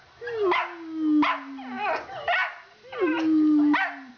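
Schipperkes howling and barking: two long, slowly falling howls, each about a second and a half, with short sharp yips and barks breaking in over and between them.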